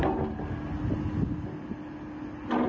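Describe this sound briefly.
JCB 8060 mini excavator's diesel engine running steadily as the boom, arm and bucket are worked and the upper structure slews.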